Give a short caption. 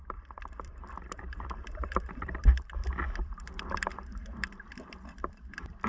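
Muffled underwater sound heard through a submerged camera.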